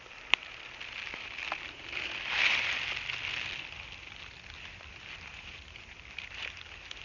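Rustling and crackling of dry twigs, grass and pine needles on a forest floor as they are pushed aside by hand, loudest about two and a half seconds in, with one sharp click just under half a second in.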